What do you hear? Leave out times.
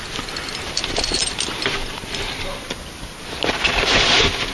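A large dog moving about and being handled.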